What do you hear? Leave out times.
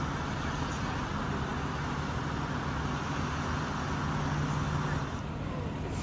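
Steady low rumble of idling fire-truck engines with road noise, its tone shifting a few times.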